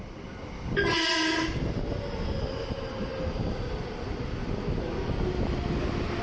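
A JR West 223-series electric train sounds one short, loud horn blast about a second in as it enters the station. Its cars then run past close by with a steady rumble.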